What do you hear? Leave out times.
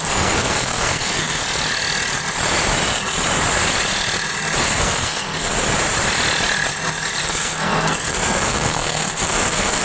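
Wood lathe running while a hand-held turning tool cuts along a spinning cylindrical wooden blank: a steady scraping hiss of the cut over the machine's running noise.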